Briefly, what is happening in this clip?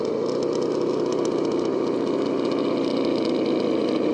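Vaterra Ascender radio-controlled rock crawler running with a steady engine-like drone while it crawls over a boulder.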